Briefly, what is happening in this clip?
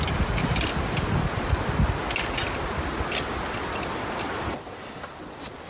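Metal hand tools and fittings clicking and clinking as someone works on the fuel lines of an old Komatsu dozer's diesel engine, over a low rumbling background.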